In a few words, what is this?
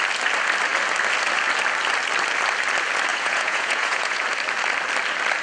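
audience applause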